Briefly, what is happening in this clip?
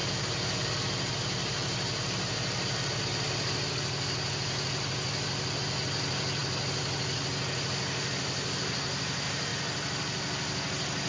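Mitsubishi S16R-PTAA2 turbocharged V16 diesel engine of a 2000 kVA generator set running steadily on a test run, a loud even drone.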